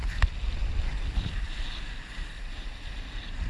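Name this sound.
wind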